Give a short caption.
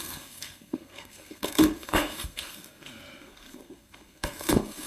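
Kitchen knife cutting an onion on a plastic cutting board: irregular slicing and light taps of the blade on the board.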